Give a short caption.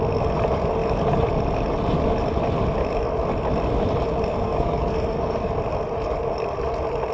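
Steady riding noise from a bicycle rolling along asphalt: wind rumbling on the handlebar-mounted microphone and road noise under a constant hum, with an occasional small knock.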